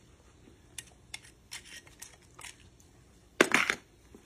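Small clicks and taps of hands and a tool against a goose lawn statue, then one short, loud scrape about three-quarters of the way in.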